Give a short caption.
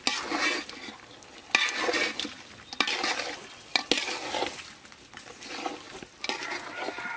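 Metal cooking pot and utensils clattering and scraping in irregular bursts as food is stirred and handled, with some sizzling.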